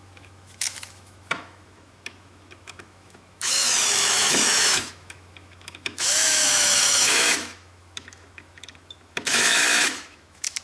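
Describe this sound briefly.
Cordless drill driving screws into a keyboard stand's bracket in three short runs, the last one briefly, its motor pitch shifting as the screw loads it. Light clicks and knocks of parts being handled come between the runs.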